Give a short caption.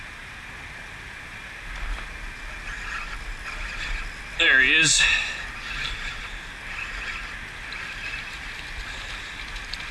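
Steady faint outdoor hum with a thin, steady high tone.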